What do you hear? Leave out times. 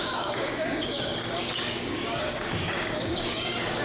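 Basketball game sound on a hardwood gym court: a ball dribbling, sneakers squeaking in short bursts of play, and players and bench voices calling out, with the echo of a large hall.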